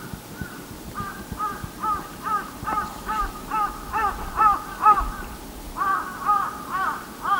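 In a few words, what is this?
crow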